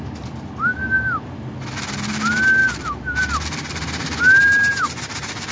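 A person whistling a pigeon call: a string of short whistles on one held note, each rising in, holding and dropping away at the end, about a second apart. A hissing noise sits behind them from about two seconds in.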